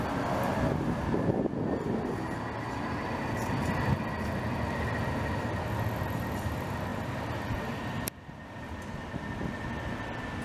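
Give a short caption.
CAF Urbos electric trams passing close by.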